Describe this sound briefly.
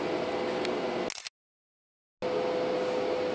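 Steady hiss and hum of running industrial machinery with a constant whine.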